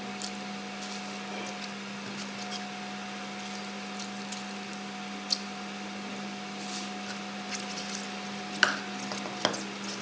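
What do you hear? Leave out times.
Gloved hands crinkling a plastic bag and squeezing thawed shrimp in a bowl.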